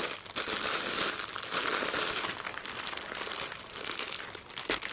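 Clear plastic bag crinkling and rustling on and off as hands open it and pull at the wrapping.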